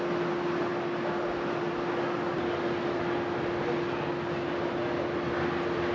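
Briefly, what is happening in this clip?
Cupola furnace's air blower running with a steady roar and a constant hum.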